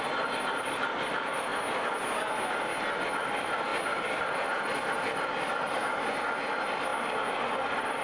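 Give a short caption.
Lionel O-gauge model freight train running along three-rail track: a steady, even rolling rumble of wheels on the rails.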